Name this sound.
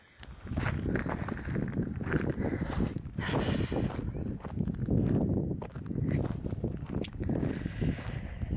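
wind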